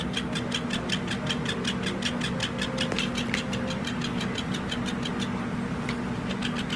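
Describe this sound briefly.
Small battery motor of a robotic fish cat toy running, making a rapid, even rattling tick over a steady hum as its tail flaps. The rattle dims and returns several times.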